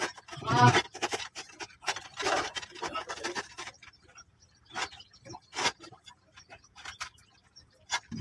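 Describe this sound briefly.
Irregular scraping, clicking and rubbing of hands working at the roof tiles and stainless steel tie wire overhead.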